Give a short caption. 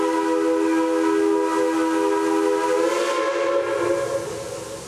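Chime steam whistle of JS-class 2-8-2 steam locomotive No. 8419 blowing for a grade crossing.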